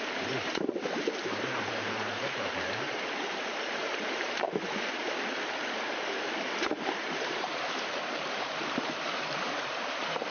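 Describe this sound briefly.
Shallow rocky river rushing steadily over stones and riffles, with a few sharp splashes or knocks as stones are handled in the water.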